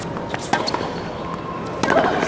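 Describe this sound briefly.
Tennis ball struck back and forth by rackets in a baseline rally on a hard court.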